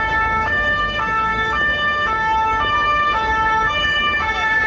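Police van's two-tone siren, switching back and forth between a high and a low note about every half second.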